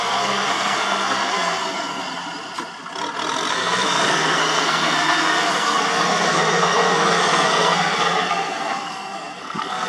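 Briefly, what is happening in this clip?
Kubota M6040 SU tractor's diesel engine working under load as it pulls a tiller through deep mud. It runs continuously, swelling and easing off several times.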